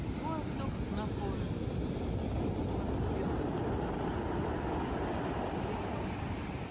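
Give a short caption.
Sea surf breaking on a pebble beach.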